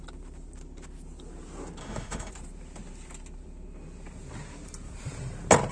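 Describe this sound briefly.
Small clicks, knocks and plastic rattles from a car stereo head unit and its wiring being handled in the dashboard opening.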